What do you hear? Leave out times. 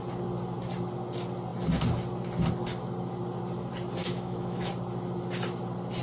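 Spoon scraping butternut squash seeds and pulp into a trash can.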